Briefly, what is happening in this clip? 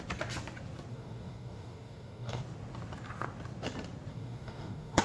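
Handling a plastic Blu-ray keep case and its paper booklet: papery rustles and scattered light clicks and taps.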